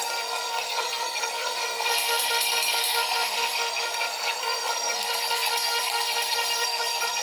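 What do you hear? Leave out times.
NEMA 17 stepper motor of a wire stripping and twisting machine, turning its two-blade gripper at a steady speed: a steady whine made of several pitches that holds unchanged throughout.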